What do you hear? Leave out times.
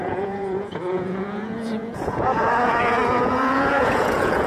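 World Rally Car's turbocharged four-cylinder engine at full throttle through a series of bends, its pitch rising and falling with hard gear changes, braking and acceleration.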